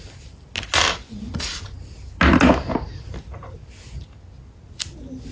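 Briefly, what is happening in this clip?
Small metal parts being handled and set down on a wooden workbench.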